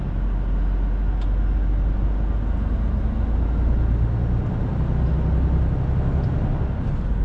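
Cab interior of a Mercedes-Benz Actros L 1848 tractor unit on the move: the 12.8-litre inline-six diesel runs at a steady cruise under a low drone of tyre and road rumble. It grows a little louder about half a second in.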